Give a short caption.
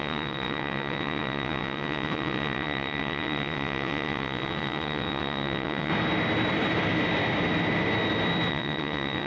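Airbus A330 airliner's twin jet engines running at taxi power as it taxis: a steady rush of engine noise with a high, steady whine over it.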